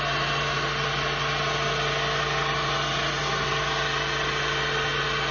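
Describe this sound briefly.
Belt grinder running, its abrasive belt grinding a steel knife blank cut from an old circular saw blade: a steady motor hum under a loud grinding hiss.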